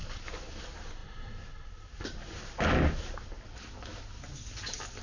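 A single short, loud thump about two and a half seconds in, with faint clicks and handling noise around it.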